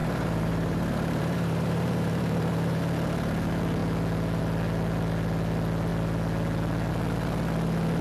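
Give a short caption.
Scottish Aviation Twin Pioneer's two Alvis Leonides radial piston engines and propellers running steadily in cruise, heard from inside the cabin as a loud, even drone with a strong low hum.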